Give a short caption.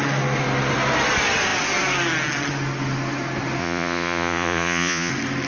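Race car engines at high revs passing by on the track, several at once, their pitch falling as each goes past, over a steady engine note.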